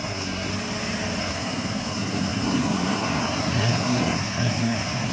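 Off-road 4x4's engine running under load in deep mud, its pitch rising and falling in the middle.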